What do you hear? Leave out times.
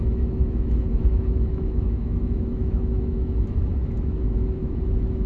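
Airbus A321neo cabin noise heard from a window seat while the airliner taxis: the engines at low taxi power give a steady low rumble, with a couple of steady droning hums over it.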